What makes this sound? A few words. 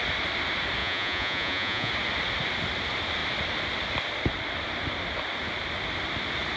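creek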